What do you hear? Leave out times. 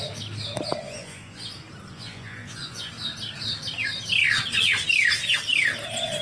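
Songbird calling.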